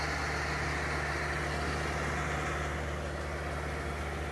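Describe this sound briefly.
Kubota tractor's diesel engine running steadily under load while its Kuhn disc mower-conditioner cuts and conditions ryegrass, with a steady low hum and a rushing whir from the cutter.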